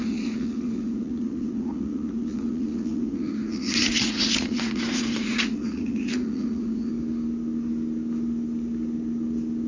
Sound effects > Objects / House appliances
Pages of bible sound
Recorded this in my own room because I couldn't find a satisfying sound of pages flipping.
flipping, pages, rustling